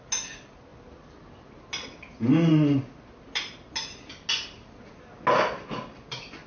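Metal spoon clinking against a bowl while a man eats from it: a scattering of short, sharp clinks, the loudest about five and a half seconds in. About two seconds in there is a brief hum from the eater.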